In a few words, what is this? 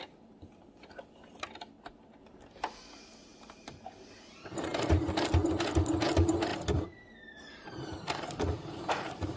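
sewing machine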